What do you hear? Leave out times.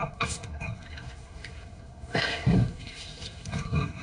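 Irregular metal clinks and knocks as a C3 Corvette's removed rear disc brake caliper is handled and set down to one side.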